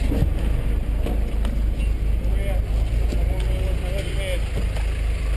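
SWAT vehicle's engine running with a steady low rumble while officers climb out over its steps, with a few short knocks of boots and gear.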